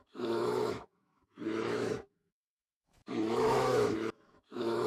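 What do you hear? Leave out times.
Bear roaring, dubbed on as a polar bear's call.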